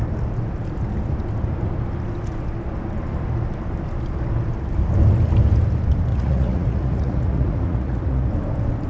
under the Praterbrucke, Vienna
under the Praterbrücke